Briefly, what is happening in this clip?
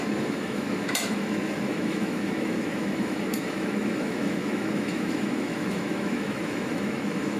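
A forge burner running with a steady rushing roar.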